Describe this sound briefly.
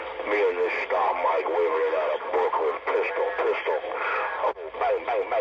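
A voice coming in over a Magnum S-9 radio's speaker, thin and narrow-sounding, talking steadily.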